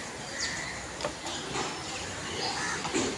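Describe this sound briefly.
Crows cawing now and then amid short high chirps of house sparrows.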